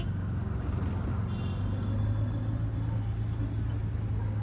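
Auto-rickshaw's small engine running steadily under way, heard from inside the open cabin, with traffic noise around it. A short horn toot sounds right at the start.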